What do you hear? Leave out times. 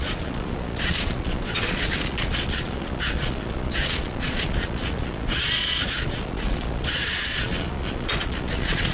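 A LEGO Mindstorms NXT Rubik's cube solving robot at work.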